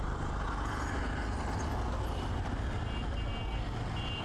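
Bajaj Pulsar NS160's single-cylinder engine running with street traffic around it: a loud, steady low rumble of engine and road noise.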